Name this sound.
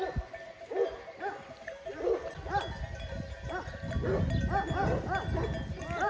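animals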